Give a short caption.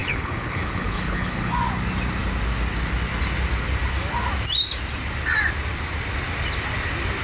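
Outdoor ambience with scattered short bird calls.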